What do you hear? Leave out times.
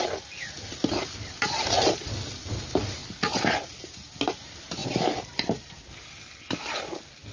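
A spatula scraping and knocking against a blackened wok while spice-coated meat pieces are stirred and fried, with the food sizzling.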